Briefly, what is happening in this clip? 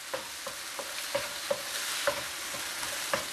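Vegetables and curry paste sizzling in oil in a nonstick wok while a wooden spatula stirs them, with frequent short knocks of the spatula against the pan.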